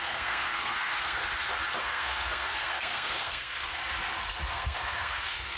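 Handheld shower head spraying water over a cat's wet fur and onto a tiled shower floor, a steady hiss with a few soft knocks.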